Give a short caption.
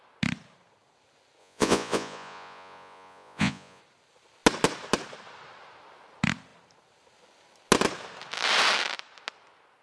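The Chasing Booty 500-gram firework cake firing.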